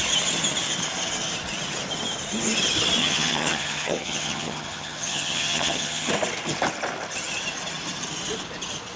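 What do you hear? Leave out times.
Radio-controlled monster trucks racing on dirt: their electric motors and gears whine in three or so surges as they accelerate and let off, with several sharp knocks and clatters as they hit ramps and obstacles.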